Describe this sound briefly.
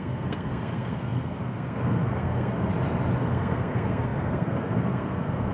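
Car engine idling and cabin hum heard from inside the car as it rolls slowly and comes to a stop.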